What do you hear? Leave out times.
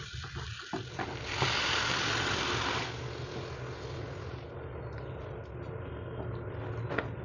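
Curry being cooked in a steel pot.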